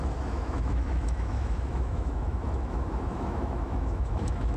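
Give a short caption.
Steady low rumble of a Ford Crown Victoria's 4.6-litre V8 and tyres in stop-and-go city driving, heard from inside the car through the windshield.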